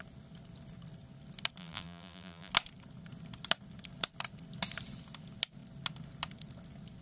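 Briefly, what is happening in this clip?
Split logs burning in the firebox of a Chofu wood-and-kerosene bath boiler: irregular sharp crackles and pops over a steady low rumble.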